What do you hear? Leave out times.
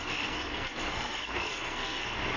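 Wood lathe running while a hand-held chisel cuts into a spinning wooden rolling pin: a steady, rough scraping of wood being turned.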